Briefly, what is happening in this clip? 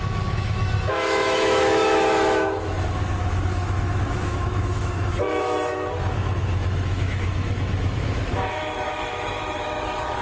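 Freight locomotive air horn sounding a string of about eight blasts, long and short.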